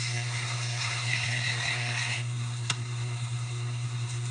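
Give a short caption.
Wood lathe running with a steady motor hum while a chisel cuts a small spinning wooden thimble.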